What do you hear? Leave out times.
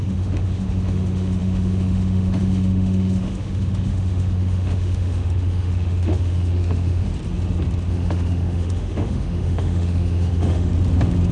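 Honda Accord driving on a wet highway, heard from inside the cabin: a steady low drone of engine and tyres with a faint hiss of road spray.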